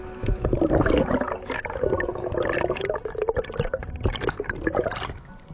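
Breaking waves churning over a reef, heard from underwater: irregular surges of rushing water and bubbles. The sound drops away just before the camera surfaces near the end.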